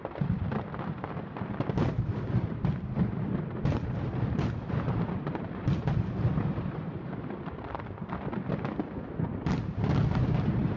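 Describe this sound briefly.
Aerial firework shells bursting in a rapid string of bangs and crackles.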